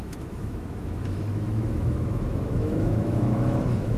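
Car engine and tyre noise heard from inside the cabin, growing louder from about a second in with the pitch edging upward as the car accelerates.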